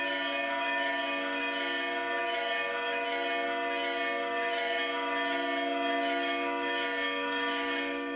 Alghero Sassari, Italy - Belfry of the Cathedral
I had made a number of attempts to record these church bells from our hotel room window but either didn't have my minidisc ready or just missed completely. I took a few days before we realized that they were ringing at 7:40 PM every evening. Kind of a strange time but I finally made the recording.
8 August 2005, 01:05